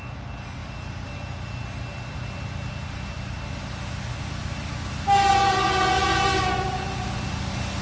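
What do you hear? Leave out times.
CN freight train approaching and passing.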